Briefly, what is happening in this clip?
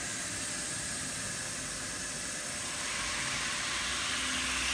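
Compressed air hissing steadily through a pneumatic filter-regulator.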